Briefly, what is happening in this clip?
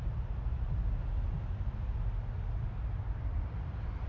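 Wind buffeting an outdoor microphone.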